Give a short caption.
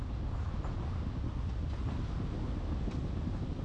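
A car driving, with a steady low rumble of engine and tyre noise and scattered light clicks and knocks.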